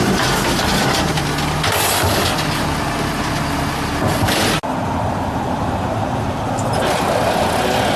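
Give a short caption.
Garbage truck at work: its engine running steadily under a series of clanks and bangs.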